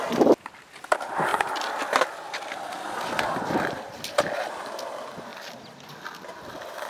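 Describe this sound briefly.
Polyurethane skateboard wheels rolling on a concrete bowl: a steady rolling noise that swells and fades as the skater carves up and down the walls.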